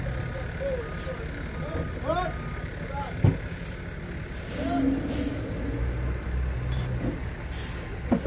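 Slurry seal mixing truck's diesel engine running steadily, with several short hisses of released air. A sharp knock comes about three and a half seconds in and another near the end.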